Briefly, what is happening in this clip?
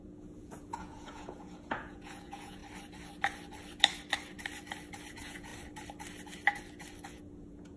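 A dauber brush swirled in an open metal tin of saddle soap, its bristles scrubbing the wet soap to work up a lather, with small clicks of the brush against the tin.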